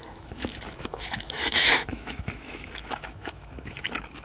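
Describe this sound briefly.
Slurping and chewing spicy stir-fried instant noodles.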